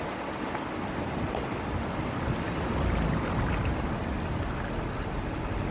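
Steady outdoor rushing noise with wind buffeting the microphone, the low rumble growing stronger from about three seconds in. A single sharp click about one and a half seconds in.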